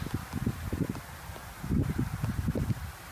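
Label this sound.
microphone noise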